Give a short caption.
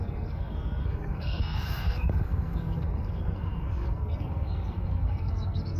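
Birds chirping now and then.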